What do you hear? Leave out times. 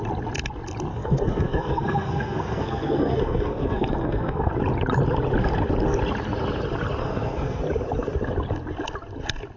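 Steady underwater gurgling and bubbling from a diver's breathing, with scattered small sharp clicks.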